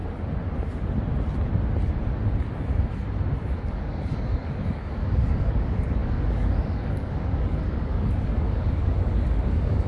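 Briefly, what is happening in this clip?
A steady low outdoor rumble of city ambience, even in level throughout.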